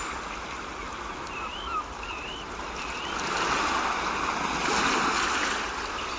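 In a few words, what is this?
water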